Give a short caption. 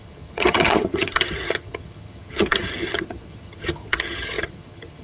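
Telephone being dialled by hand.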